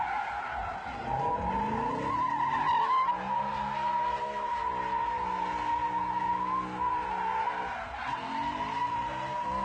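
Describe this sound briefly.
BMW M3 spinning doughnuts: tyres squealing in a steady high screech.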